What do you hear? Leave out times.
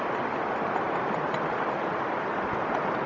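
Steady rush of flowing river water, even and unbroken, with faint light scratches of a hand tool carving soft tufo stone.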